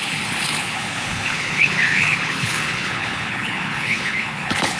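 Small birds chirping, short calls repeating every second or so over steady outdoor background noise, with a couple of sharp clicks near the end.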